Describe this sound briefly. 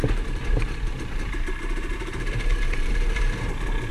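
Off-road vehicle engine running steadily as it rides along a dirt trail, loud, heard from the rider's onboard camera.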